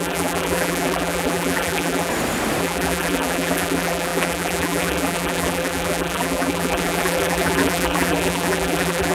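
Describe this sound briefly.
Shallow, fast river water rushing steadily over rocks and around a wading angler's legs.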